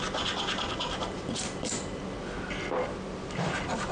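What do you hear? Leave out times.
A coin scratching the coating off a paper scratch-off lottery ticket in quick, rapid back-and-forth strokes.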